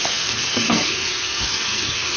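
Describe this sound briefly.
Potato fingers sizzling steadily in hot oil, semi-deep-fried on a medium flame, while being turned over in the pan.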